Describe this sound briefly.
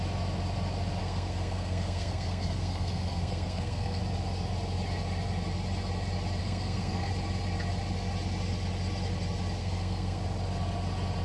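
Tractor-driven multicrop thresher running steadily while threshing wheat: a constant, unbroken engine drone with a strong low hum.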